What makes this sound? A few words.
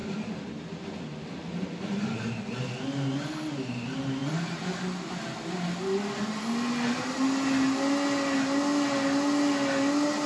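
blender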